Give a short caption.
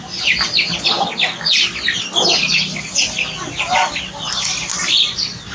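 Busy, overlapping chirping of many small birds, going on without a break, with a few lower calls here and there.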